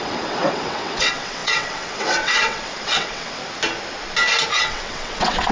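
Knocks, clatter and rustling as containers and packages in a truck bed are rummaged through by hand. Under them is the faint steady sizzle of onions frying in a pan on a camp stove.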